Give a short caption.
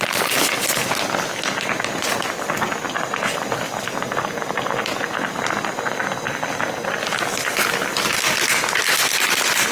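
Wide pulled noodles in a pot of boiling water, the water crackling and bubbling for much of the time.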